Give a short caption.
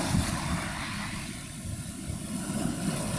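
Wind rumbling on the microphone in uneven gusts, over a steady faint hiss.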